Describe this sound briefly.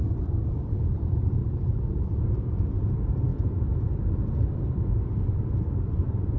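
Steady low rumble of a car heard from inside its cabin.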